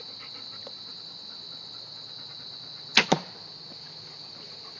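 A compound bow shot about three seconds in: two sharp snaps a fraction of a second apart as the string is released. A steady high drone of insects runs underneath.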